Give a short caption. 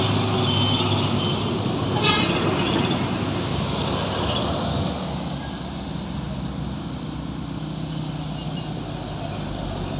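Diesel engines of heavy trucks running as they pass close by.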